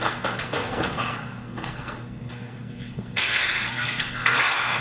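Old sheet-metal ballast cover from a fluorescent strip fixture being handled and discarded: light clanks and knocks, then a loud metallic clatter lasting about a second and a half near the end.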